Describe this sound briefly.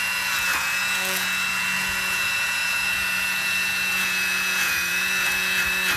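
Kobalt 80V cordless string trimmer fitted with a Badgerhead metal-reinforced blade head, its electric motor running with a steady whine. The pitch dips briefly each time the blades bite into woody stems of small saplings, with sharp ticks and cracks as they strike the brush.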